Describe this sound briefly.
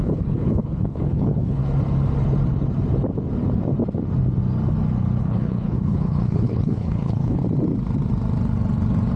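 Motorcycle engine running while riding along a road, with wind and road noise.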